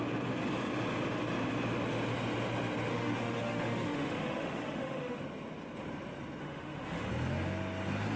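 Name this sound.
combine harvester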